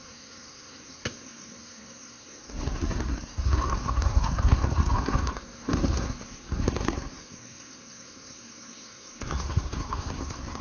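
Spotted dove cooing in two spells, the first about two and a half seconds in and the second near the end, with a low rumble under the calls and a steady high insect drone throughout. A single sharp click comes shortly before the first spell.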